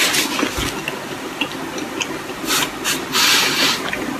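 A man chewing a mouthful of pulled-chicken sandwich on soft sliced bread with his mouth closed: small wet mouth clicks, with a breath about three seconds in.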